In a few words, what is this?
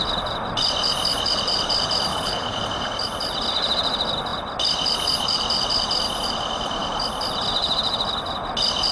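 hail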